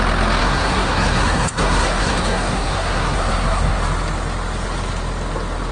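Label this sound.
tractor engine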